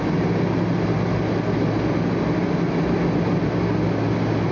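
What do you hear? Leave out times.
Cabin noise of a Tupolev Tu-134B-3 airliner in flight.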